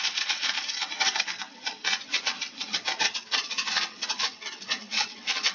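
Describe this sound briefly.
Stick-welding arc on steel pipe and plate: a few short crackles as the rod is scratched to strike the arc.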